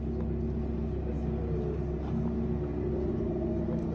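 Ford Fiesta ST150's 2.0-litre Duratec HE four-cylinder running steadily with no change in engine speed, through a nearly straight-through exhaust that gives it a raspy note.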